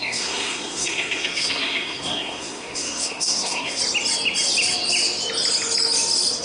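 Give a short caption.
Common starlings at a tree-hole nest.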